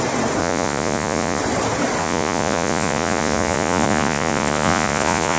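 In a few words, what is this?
stream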